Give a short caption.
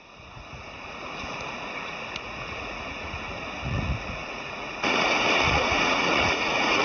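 Fast, shallow river rushing over stones.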